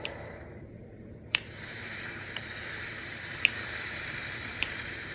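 A woman's controlled breathing: a faint slow inhale for about two seconds, then a steady, even exhale blown out through pursed lips for about four seconds, paced to a counted beat. A few small mouth clicks come through.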